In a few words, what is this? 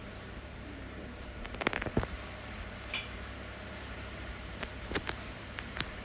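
pastry handling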